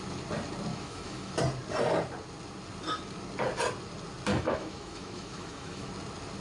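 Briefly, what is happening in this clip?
Kitchenware being handled at a sink: irregular knocks and clinks of metal pans and bowls being moved and set down.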